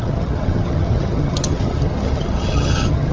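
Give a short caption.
Scattered, irregular clicks of a computer mouse and keyboard, a dozen or so, over a steady low hum.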